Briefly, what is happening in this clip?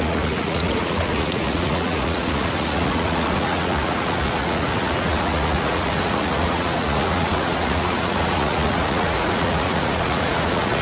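Water pouring down a waterfall.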